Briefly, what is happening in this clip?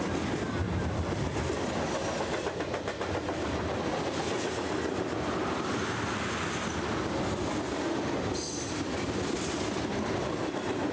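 BNSF freight train led by GE ES44DC diesel locomotives approaching with a rising rumble. As the locomotives pass.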